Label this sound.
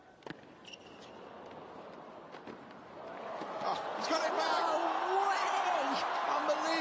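tennis rally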